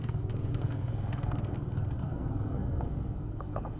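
Aerosol spray paint can hissing as paint is sprayed onto a car wheel, stopping about two and a half seconds in. A steady low hum runs underneath throughout.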